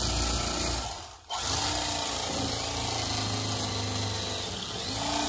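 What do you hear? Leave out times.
Corded electric fillet knife running as its reciprocating blades saw through a bowfin, the motor's pitch sagging and recovering as it meets the flesh and bones.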